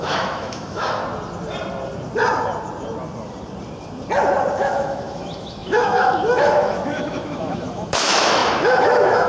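Short, loud calls every second or two, shouts mixed with dog barks, and a single sharp crack about eight seconds in.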